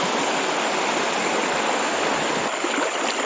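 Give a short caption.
River current rushing steadily over a shallow, choppy riffle, an even flowing-water noise with no let-up.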